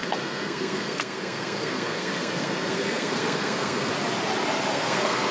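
Steady background noise, with two sharp clicks about a second apart near the start.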